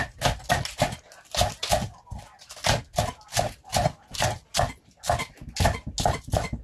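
A knife chopping on a cutting board in a quick, somewhat uneven run of sharp strokes, about three a second.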